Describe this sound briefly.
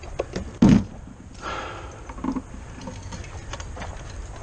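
Handling noise at a pickup truck's bed-mounted rod holder: two sharp knocks.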